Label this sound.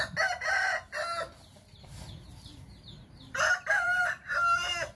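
rooster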